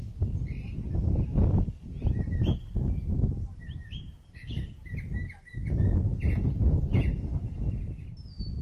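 Small birds chirping repeatedly over a loud, uneven low rumble, with one high whistled note held near the end.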